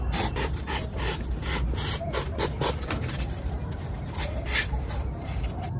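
Sandpaper on a flat stick rasping against a thermocol (polystyrene foam) fuselage nose in quick back-and-forth strokes, about three a second. The strokes stop about six seconds in.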